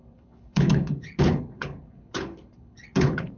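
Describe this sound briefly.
Steel compartment door on an old International Harvester R-190 fire truck body being slammed shut again and again, about ten loud hollow metal bangs, some in quick pairs, each with a short ring; the door is not staying latched.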